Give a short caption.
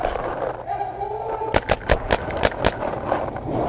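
Paintball marker firing: one shot.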